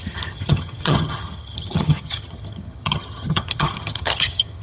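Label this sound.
drill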